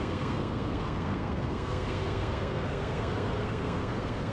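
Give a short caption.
A 305 winged sprint car's V8 engine at racing speed on a dirt oval, heard from the cockpit. The engine note is loud and unbroken, and its pitch swells and dips a few times as the car goes through the turns and back onto the straights.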